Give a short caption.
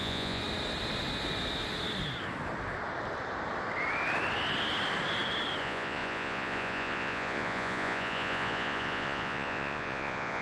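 Electric motor and pusher propeller of a Bixler foam RC plane, heard from a camera on board in flight, with wind rushing past.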